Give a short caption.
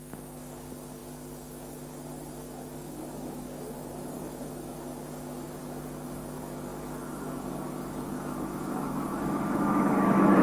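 British Rail High Speed Trains (InterCity 125) passing at speed, recorded on a Super 8 cine camera's own microphone.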